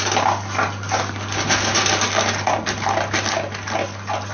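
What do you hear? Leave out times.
A labradoodle eating dry kibble from a stainless-steel bowl: quick, irregular crunching and chewing.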